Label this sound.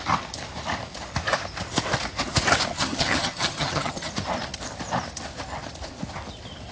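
horse hooves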